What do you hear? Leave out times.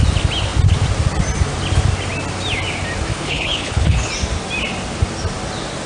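Birds chirping: many short, quick calls throughout, with an uneven low rumble underneath.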